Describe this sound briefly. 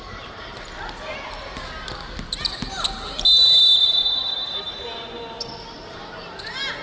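Basketball bouncing on a gym floor, with children's voices echoing in a large hall.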